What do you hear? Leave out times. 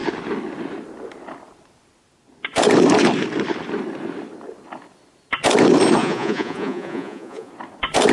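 Ruger Mini 14 Ranch Rifle firing .223/5.56 rounds semi-automatically in slow, aimed shots.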